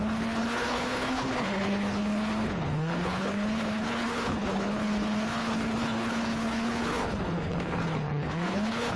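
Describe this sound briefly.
Autocross race car engine heard from inside its cockpit, very loud, revving up over and over and dropping back sharply at each gear change or lift for a corner.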